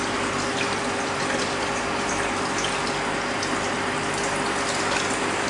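Aquarium water circulating: steady trickling and splashing from the filter return, over a constant low pump hum, with faint small drips.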